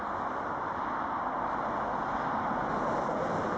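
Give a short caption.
Boeing 737-800's CFM56 jet engines running at taxi power as the airliner turns on the runway before takeoff.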